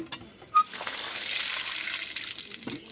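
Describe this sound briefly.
Water gushing from a hand-operated tubewell pump over black plums (jamun) in a plastic colander as the fruit is washed.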